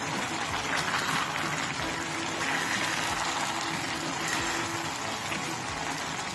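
A pot of chicken, vegetable and rice broth boiling hard, a steady bubbling hiss, while a wooden spoon stirs it.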